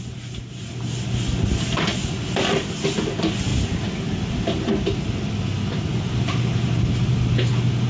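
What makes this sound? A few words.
utensils and shells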